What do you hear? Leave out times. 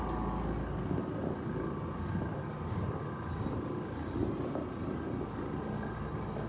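Oreck Orbiter orbital floor machine running steadily, its pad scrubbing ice-melt salt out of carpeted stair treads.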